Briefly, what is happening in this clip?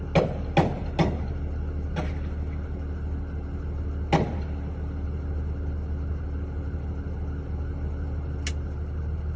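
Gunshots.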